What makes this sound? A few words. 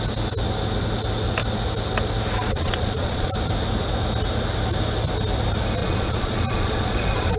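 train horn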